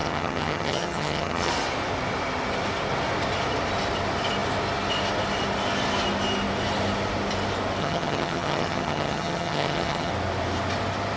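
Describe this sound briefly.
Heavy diesel earthmoving machinery working.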